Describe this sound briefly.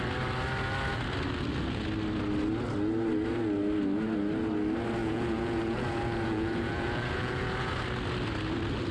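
Wingless sprintcar's V8 engine racing flat out, heard from onboard the car.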